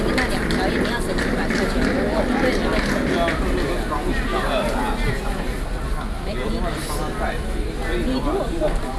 Taipei city, Taiwan - Railway platform
Taipei Main Station, Railway platform, Binaural recordings
Běipíng West Rd, 3號台北車站旅遊服務中心, 24 June 2012